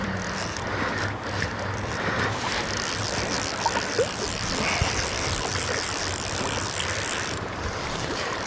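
Steady rush of flowing creek water, with wind on the microphone and a single sharp click about a second in.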